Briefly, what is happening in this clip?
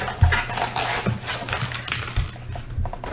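A cardboard trading-card blaster box being torn open and handled by hand: rustling and scraping of cardboard, broken by several sharp knocks as the box and packs are moved and set down.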